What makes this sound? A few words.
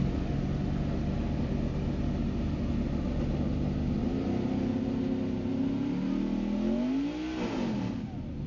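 race car engine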